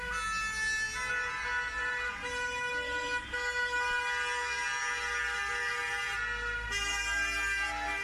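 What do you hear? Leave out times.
A convoy of cars honking their horns without a break, many horns of different pitches sounding over one another and starting and stopping at different times, over the low rumble of car engines passing slowly.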